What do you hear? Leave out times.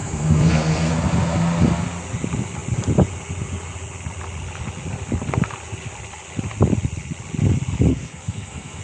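Gravel bike rolling over a bumpy dirt singletrack.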